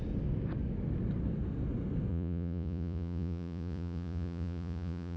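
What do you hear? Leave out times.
Steady rush of water pouring through a dam spillway, with wind rumbling on the microphone.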